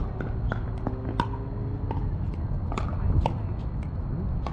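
Pickleball rally: sharp, irregular pops of paddles striking the hollow plastic ball and of the ball bouncing on the hard court, with a faint steady high tone underneath.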